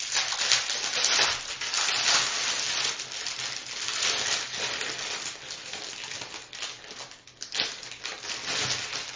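Plastic bags crinkling and rustling as a bag of small zip-lock bags of diamond painting drills is opened and handled. The crinkling is busiest in the first few seconds and thins out toward the end.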